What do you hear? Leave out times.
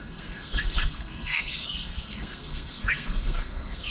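Small birds chirping and calling in short scattered notes over a steady high-pitched background drone.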